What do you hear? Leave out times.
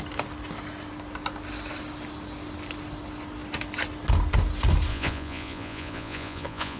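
Hands tucking alarm sensor wire behind a van's door-pillar trim and pressing the trim back: scattered light clicks and rustles.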